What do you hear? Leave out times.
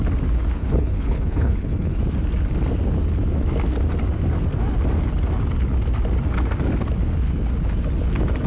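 Wind buffeting the microphone of a camera on a Trek Remedy mountain bike descending fast on a dirt singletrack, a loud, steady rumble. Through it run the knobbly tyres on the dirt and frequent short knocks and rattles of the bike over roots and bumps.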